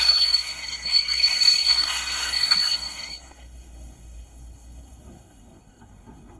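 Slow-moving train of a brake van and diesel shunter giving a high, steady squeal with grinding noise for about three and a half seconds, then stopping. After that, a quieter low rumble remains with faint clicks.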